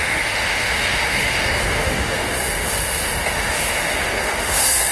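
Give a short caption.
Container freight train's wagons rolling past at speed: a continuous noise of steel wheels on rail with a steady high-pitched wheel squeal, and a few short, higher screeches along the way.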